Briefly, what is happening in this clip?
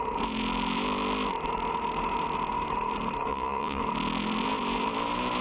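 Motocross dirt bike engine heard from on the bike, running hard and rising and falling in pitch with the throttle as it is ridden around the dirt track.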